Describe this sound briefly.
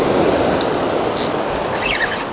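Spinning reel's drag giving line as a hooked ray starts to run.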